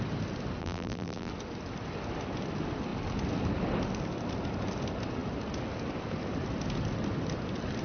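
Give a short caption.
Steady rushing noise bed of a meditation sound track, weighted to the low range, with faint scattered crackling ticks on top, like a rain soundscape.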